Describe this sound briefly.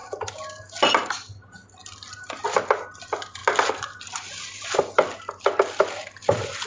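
Hard plastic high-chair parts clicking and knocking as a white tube is worked into the plastic seat's end socket, in irregular sharp knocks.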